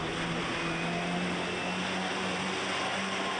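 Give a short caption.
Chevrolet Niva engine held at high revs as it drives flat out through a flooded mud bog, its tyres churning mud and water.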